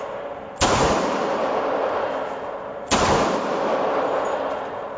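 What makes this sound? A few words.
pistol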